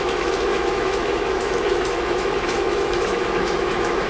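Pasta boiling uncovered in chicken stock and cream: a steady bubbling crackle over a steady hum.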